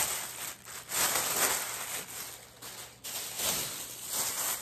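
Plastic shopping bag rustling and crinkling in several bursts as grocery items are pulled out of it.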